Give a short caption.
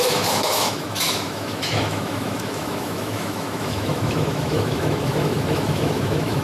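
Chop suey vegetables simmering in a wok, a steady bubbling.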